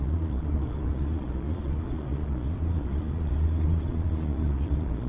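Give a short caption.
Steady, high insect chirring over a low, continuous rumble, with no distinct events.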